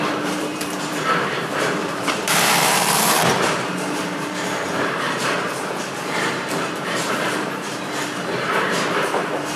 Jero Papier, Paper factory, Binckhorst Den Haag - Jero Papier
Machines stamping and cutting forms out of paper and cardboard. recorded with Sony D50, 90 degrees stereo. Thanks to Sandro.
Laak, The Netherlands